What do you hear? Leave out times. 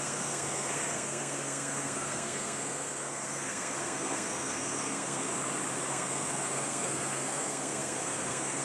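Steady outdoor wash of water and wind with a low hum from a passing container ship.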